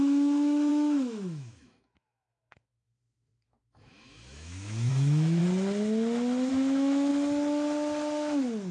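Three-phase induction motor from a Whirlpool washing machine spinning unloaded on a variable frequency drive: a whine with a hiss holds at top pitch, then falls away as the drive brakes it to a stop in about a second. After a faint click it spins up again with a rising whine over about three seconds, holds, and brakes to a stop once more near the end.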